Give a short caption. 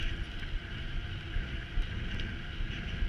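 Mountain bike being ridden, heard from an onboard camera: steady wind rush on the microphone and rolling rumble with frequent small jolts from the ground, under a steady high whir.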